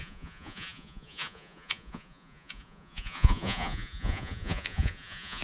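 Crickets trilling steadily in one high, unbroken tone, with scattered light clicks of footsteps and cane taps. About two-thirds of the way in come a sharp knock and low bumps of a hand handling and covering the camera.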